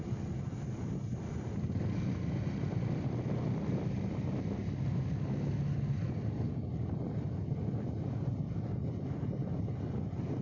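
Motorcycle running steadily at riding speed, its low engine hum mixed with wind rushing over the microphone; the engine note grows stronger for a few seconds near the middle.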